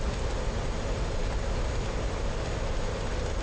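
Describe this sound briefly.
Steady low background hum of room noise, with a few faint clicks from a laptop's trackpad and keys.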